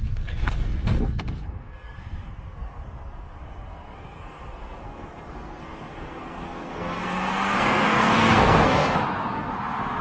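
2019 Audi A5 Sportback with its 2.0-litre four-cylinder driving past, engine note and tyre noise building from about seven seconds in, loudest near nine seconds, the pitch dropping as it goes by and then fading. A few short knocks come in the first second and a half.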